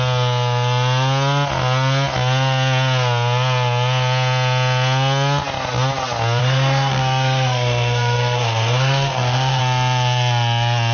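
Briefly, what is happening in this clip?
Two-stroke chainsaw running at high revs, its pitch wavering as the chain works under load.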